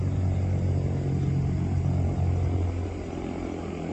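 Low, steady engine drone that eases off about three seconds in, over a faint even hiss.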